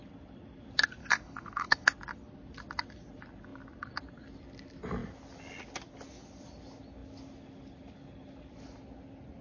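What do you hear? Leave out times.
Small clicks and rattles of fishing tackle handled while a wafter bait goes onto the hook.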